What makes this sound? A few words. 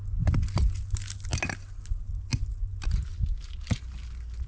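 strikes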